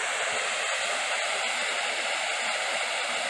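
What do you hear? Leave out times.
Small waterfall rushing steadily, a constant hiss of falling water.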